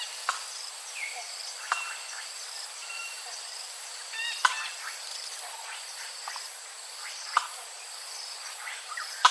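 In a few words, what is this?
insects and birds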